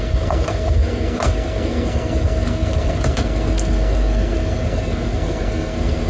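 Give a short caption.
Scattered light clicks and taps of fingers on a laptop's plastic underside, as the base and its rubber feet are prodded and pressed.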